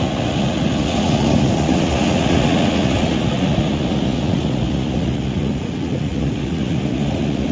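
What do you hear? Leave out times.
Sea waves breaking and washing up a sandy beach.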